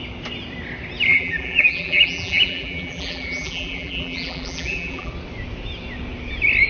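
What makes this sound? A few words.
bird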